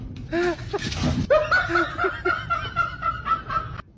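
A person laughing in a rapid string of short bursts, starting about one and a half seconds in and cutting off suddenly at the end.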